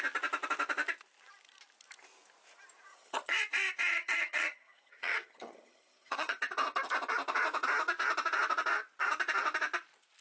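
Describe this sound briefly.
Hand-held duck calls blown in loud strings of rapid quacks, calling to ducks circling overhead, with a couple of short pauses.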